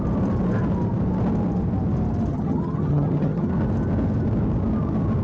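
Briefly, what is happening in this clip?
Police car siren in a slow rising and falling wail, over the loud steady rumble of engine, tyre and wind noise at highway speed, heard from inside the cruiser.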